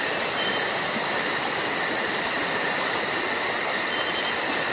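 Chorus of crickets and other night insects: a steady high trilling with a fast, evenly pulsing chirp above it.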